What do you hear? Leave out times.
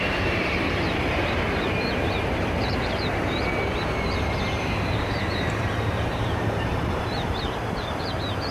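Cessna Citation CJ3 business jet's twin Williams FJ44 turbofan engines running as it taxis and turns on the runway.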